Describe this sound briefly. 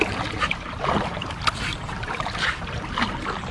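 Kayak paddle dipping into calm river water, with small irregular splashes and drips.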